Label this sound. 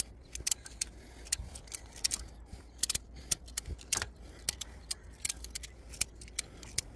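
ratchet strap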